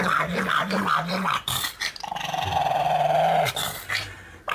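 Pug growling: a wavering growl through the first second and a half, then a longer, steadier growl about two seconds in.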